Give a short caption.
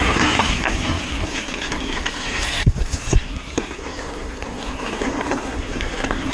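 Mountain bike being ridden along a singletrack trail.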